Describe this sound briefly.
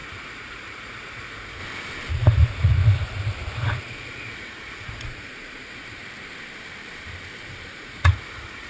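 Whitewater creek rapids rushing steadily, heard from a kayaker's helmet camera, with clusters of low thumps and a few sharp knocks as the plastic kayak and paddle bump over shallow rock.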